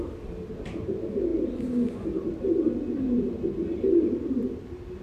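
Pigeon cooing over and over in low, warbling phrases.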